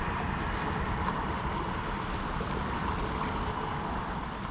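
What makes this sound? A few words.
wind and water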